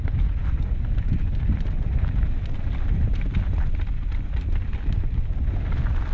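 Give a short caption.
Mountain bike rolling fast down a dirt singletrack: wind buffeting the action-camera microphone as a steady low rumble, with tyres crunching over dirt and loose stones and many scattered clicks and rattles from the bike.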